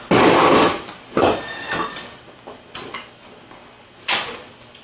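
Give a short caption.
Scattered clicks and knocks of gear being handled.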